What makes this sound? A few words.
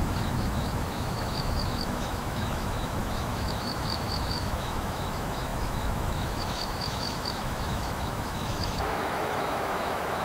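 cricket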